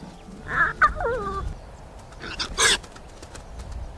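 Animal calls: a pitched call that falls in pitch about half a second in, then a short, loud harsh burst about two and a half seconds in.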